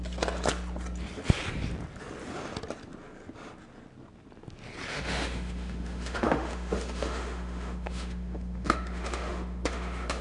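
Paper napkin rustling as hands and mouth are wiped, with scattered small clicks and soft handling noises close to the microphone.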